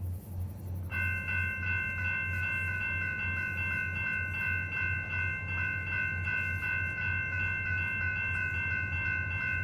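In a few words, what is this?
train horn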